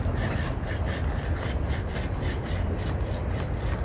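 Rhythmic scraping strokes, several a second, with a steady low rumble underneath.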